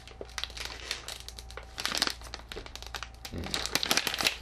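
Plastic snack bag crinkling in irregular flurries as it is twisted and pulled with both hands in a struggle to get it open; the busiest flurry comes near the end.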